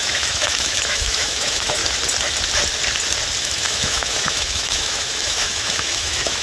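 Steady rain hissing down on the forest foliage, with scattered sharp drips ticking close by; two louder drips land about half a second in and about four and a half seconds in.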